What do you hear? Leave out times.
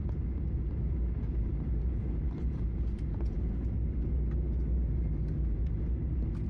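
Loud, steady low rumble heard inside the cabin of a Boeing 737-800 rolling out on the runway after touchdown, with its spoilers raised. Scattered sharp clicks run through it.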